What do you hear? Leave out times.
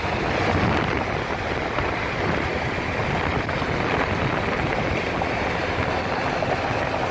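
Steady road and wind noise of a car travelling at highway speed, heard from inside the moving car.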